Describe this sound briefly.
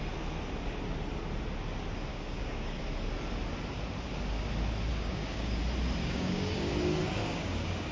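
Road traffic on a multi-lane highway: a steady wash of tyre and engine noise with a low rumble.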